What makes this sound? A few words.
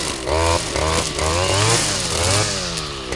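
string trimmer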